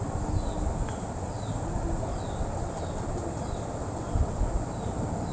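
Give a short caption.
An insect chirping steadily.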